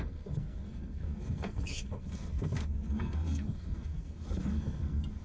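Steady low rumble of a small boat on the water, with scattered sharp knocks and rattles and a brief squeak as a prawn trap line is hauled in by hand over the gunwale.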